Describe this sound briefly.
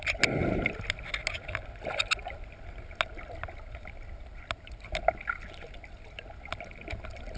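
Underwater sound picked up through a GoPro's waterproof housing: a muffled wash of water with many sharp clicks and knocks.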